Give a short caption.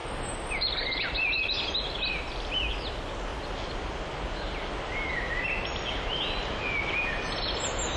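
Forest ambience: many small birds chirping and singing over a steady background hiss.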